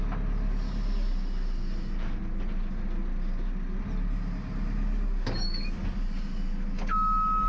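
JCB 3CX backhoe loader's diesel engine running steadily under work, with a single short knock about five and a half seconds in. About seven seconds in, its reversing alarm starts beeping, a steady high beep repeating roughly once a second as the machine backs up.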